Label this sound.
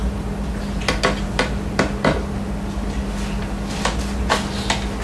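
screwdriver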